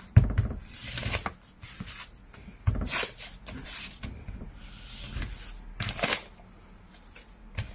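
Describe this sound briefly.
Steel axe head rubbed back and forth over sandpaper on a bench to take off the file marks: irregular scratchy strokes, with a few knocks.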